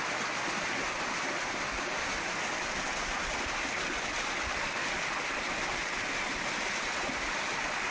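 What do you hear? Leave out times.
Small waterfall splashing down over rocks into a stream, a steady rush of falling water. A few brief low rumbles come through.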